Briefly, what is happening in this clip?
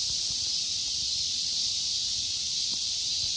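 A steady, high buzzing chorus of summer cicadas.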